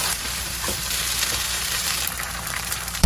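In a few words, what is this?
frying pan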